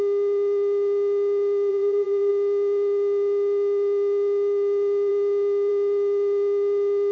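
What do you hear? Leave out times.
Steady 420 Hz broadcast test tone sent with color bars while a TV station is off the air after sign-off: one unbroken pitch at a constant level, with faint higher overtones.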